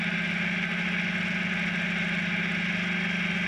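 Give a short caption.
Quadcopter drone's electric motors and propellers, heard through a camera mounted on the drone itself, giving a loud, steady buzzing whine.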